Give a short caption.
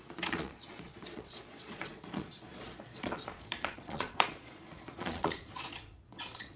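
An empty plastic water bottle crackling and clattering on a hard floor as a West Highland White Terrier paws and noses it about.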